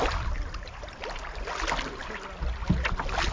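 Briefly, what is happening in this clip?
Choppy lake water splashing and slapping against a canoe's hull as it moves along, in many short irregular splashes.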